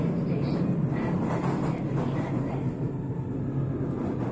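London Underground Victoria line train (2009 Stock) heard from inside the carriage, running through the tunnel with loud, steady wheel and track noise that eases off near the end.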